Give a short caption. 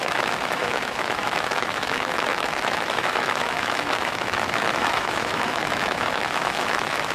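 Heavy pouring rain.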